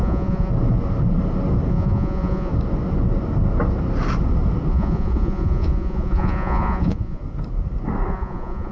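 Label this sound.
car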